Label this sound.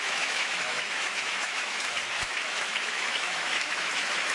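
applause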